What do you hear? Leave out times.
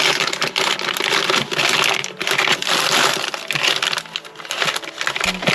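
Plastic food wrappers and snack packets crinkling and rustling as a hand rummages through a packed fridge drawer.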